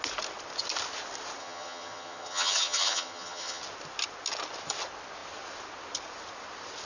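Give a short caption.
Hand axe chopping into a branch of a fallen dead tree.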